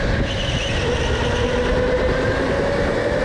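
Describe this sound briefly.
Electric go-kart heard from onboard at racing speed: the electric motor's whine rises and falls in pitch as the kart speeds up and slows for corners, over a steady low rumble.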